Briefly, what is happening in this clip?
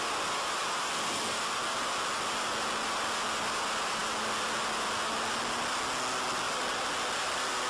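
Electric pusher motor and propeller of a BTE Delta Vortex flying wing running at steady throttle, heard through the onboard microphone under a loud, steady hiss.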